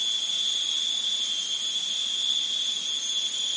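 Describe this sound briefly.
Steady high-pitched chorus of forest insects, a continuous shrill drone that does not break or change.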